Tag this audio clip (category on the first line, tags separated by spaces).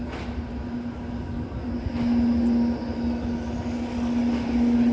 Sound effects > Vehicles
Tampere tram vehicle